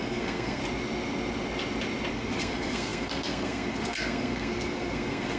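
Steady low room hum, like a fan or air conditioning running, with a few faint ticks and clicks scattered through it.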